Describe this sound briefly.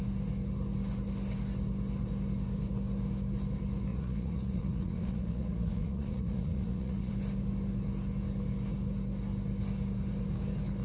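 A steady low hum, with a few faint soft clicks.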